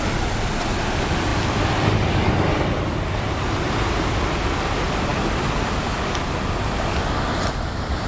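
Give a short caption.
Steady rushing splash of fountain jets falling into a shallow reflecting pool, with city traffic noise mixed in underneath.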